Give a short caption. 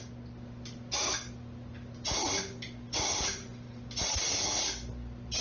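Compressed-air blow gun hissing in a string of short blasts.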